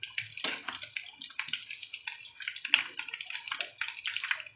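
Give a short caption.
Battered chicken pieces frying in hot oil in a pan.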